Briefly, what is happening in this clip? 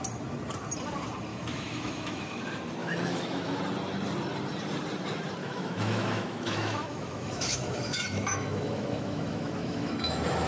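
Metal clinks and knocks of a wrench and steel clamps on a large lathe faceplate while a cast-iron wheel blank is bolted down, over steady workshop background noise.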